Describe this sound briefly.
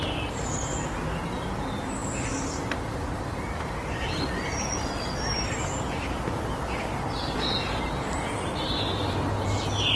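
Birds chirping and calling over a steady outdoor background hiss.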